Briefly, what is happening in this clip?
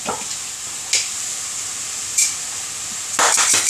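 A few knocks of kitchen utensils.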